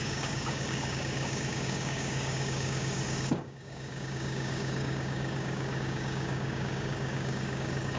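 A dump trailer's electric hydraulic pump runs with a steady hum as the raised bed is lowered. About three and a half seconds in there is a sharp click and the sound drops briefly, then it builds back up and runs on.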